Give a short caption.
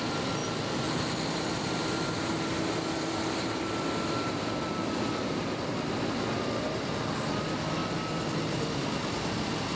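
A procession of modern diesel farm tractors driving past one after another, led by a JCB Fastrac with New Holland and John Deere tractors behind. Their engines make a steady, continuous drone.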